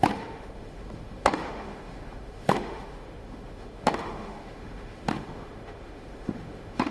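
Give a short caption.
Tennis ball struck back and forth with rackets in a long baseline rally.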